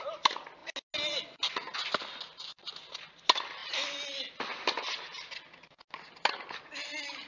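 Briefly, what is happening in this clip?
People talking throughout, no words clear enough to make out, over a low steady hum.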